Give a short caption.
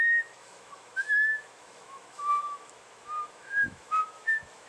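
A person whistling idly.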